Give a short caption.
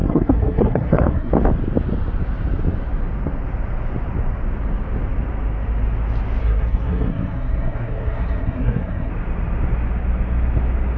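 Wind rumbling on the microphone.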